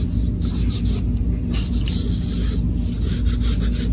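Graphite pencil scratching across drawing paper in a series of short, irregular strokes, over a steady low hum.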